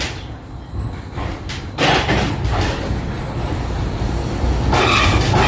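Interior running noise of a 1960 Duewag GT8 tram: a steady low rumble with a couple of sharp knocks, growing louder from about four and a half seconds in.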